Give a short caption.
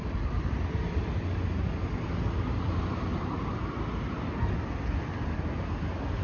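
Steady low rumble of city street traffic, cars driving along the road beside the pavement.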